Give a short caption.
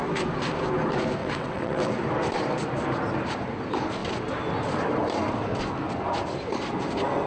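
Tennis ball struck back and forth by rackets in a long baseline rally.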